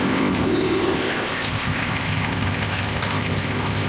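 Hot oil sizzling around battered pieces deep-frying in a large steel bowl, under a steady engine hum from a motor vehicle. For about the first second the hum carries a pitched drone, which then settles into a lower steady hum.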